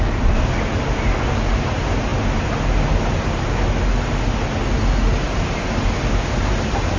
Rain3 in Tallinn
Recording by my Neumann TLM102 inside room, near opened window
Weather, Rain, Wind